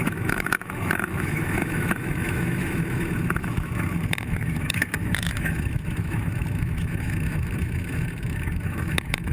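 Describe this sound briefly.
Steady wind rush and road rumble on a bicycle-mounted camera while riding at speed over rough pavement.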